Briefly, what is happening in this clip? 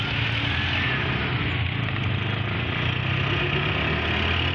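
Steady road-traffic and engine noise while driving in city traffic among auto-rickshaws.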